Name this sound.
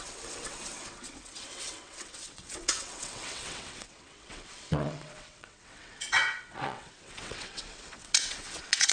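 water tap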